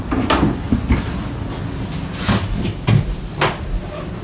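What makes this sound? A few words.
door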